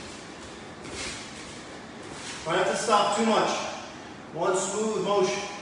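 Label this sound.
karate practitioner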